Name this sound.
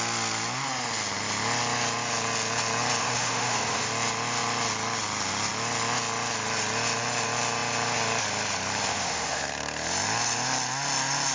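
chainsaw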